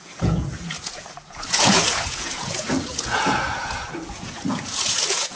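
Water splashing and sloshing at the surface beside a boat hull as a released trout kicks away, with the loudest splash about two seconds in and another around five seconds.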